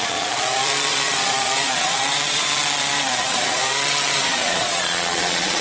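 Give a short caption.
Chainsaw carving wood, its engine pitch rising and falling over and over as the cuts load and release it.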